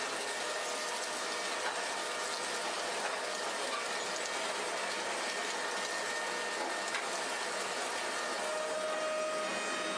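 Industrial rotary-shaft shredder running, its cutters chewing scrap into small fragments with a steady, dense clatter.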